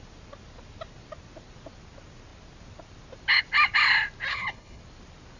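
Red junglefowl rooster crowing once, a short four-part crow of about a second, a little past the middle. Before it come a few faint, soft clucks.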